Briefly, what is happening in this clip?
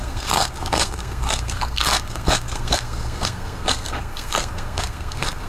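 Biting into and chewing crispy deep-fried chicken-skin chicharon.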